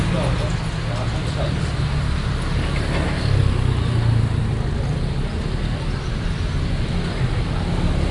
Walking in the alley, Traffic sound, Morning in the area of the market
Guanxi Township, Hsinchu County, Taiwan, July 2017